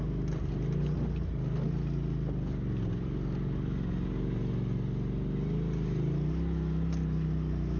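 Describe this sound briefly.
Engine of a Polaris RZR Turbo S side-by-side running and being revved unevenly, its pitch rising and falling again and again as the throttle is worked over a rough trail, heard from the driver's seat.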